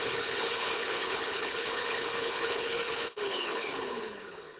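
Electric hand mixer whirring steadily as its beaters whisk eggs, oil and powdered sugar in a plastic bowl. About three seconds in it is switched off and the motor winds down, its pitch falling as it fades away.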